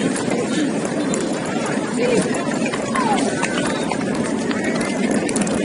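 Indistinct, distant voices of players and sideline spectators at a soccer game, over a steady hiss of open-air noise.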